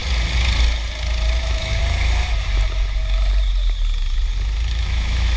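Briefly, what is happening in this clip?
Go-kart heard from a camera mounted on the kart while lapping.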